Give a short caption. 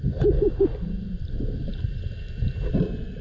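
Underwater sound picked up by a submerged camera.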